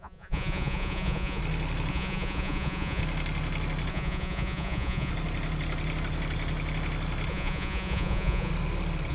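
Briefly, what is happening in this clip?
Bobcat E10 mini excavator's diesel engine running steadily under load as the machine tracks forward and back, its low hum shifting in level several times as the travel levers are worked.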